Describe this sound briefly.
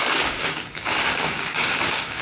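Plastic roll-up vacuum storage bags crinkling and rustling as they are handled, with a couple of short pauses.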